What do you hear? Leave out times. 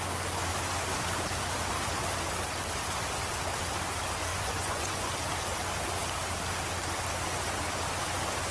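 Shallow stream of groundwater running out over beach shingle and pebbles at low tide.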